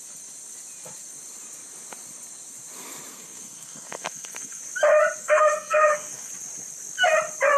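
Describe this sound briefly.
Bluetick hounds baying on the track of a running rabbit, giving voice in short bawls.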